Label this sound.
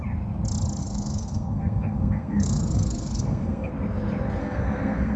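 animal call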